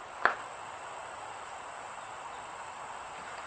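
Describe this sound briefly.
Small plastic clicks and knocks from handling a squeeze bottle of acrylic paint with a flip-top cap: three short clicks.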